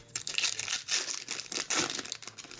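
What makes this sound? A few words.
foil wrapper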